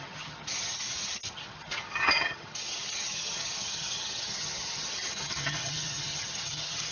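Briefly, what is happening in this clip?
Aerosol spray lubricant hissing from a can with a straw onto the threads of a screw jack. It comes in three bursts.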